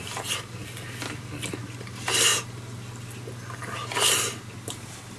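Close-up eating sounds from a person eating a tonkatsu bento with chopsticks: chewing, with two short noisy bursts about two and a half and four seconds in, over a steady low hum.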